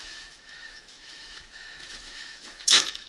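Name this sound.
paintball marker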